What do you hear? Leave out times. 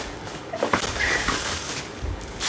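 Tissue paper rustling and crinkling in irregular handfuls as it is pulled out of a gift bag.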